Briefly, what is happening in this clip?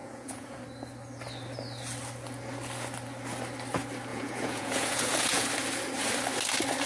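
Honeybees buzzing as they forage on open pitaya (dragon fruit) flowers.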